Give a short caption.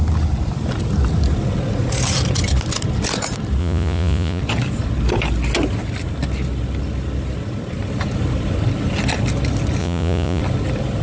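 Camera handling noise and scattered clicks.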